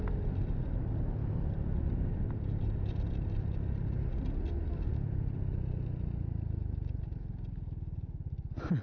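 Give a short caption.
Motor scooter engine running steadily under way, with a continuous rush of road and wind noise.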